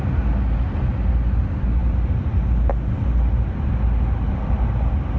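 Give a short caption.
JR East E217-series electric train running steadily at speed, a constant low rumble of wheels and running gear heard from inside the carriage.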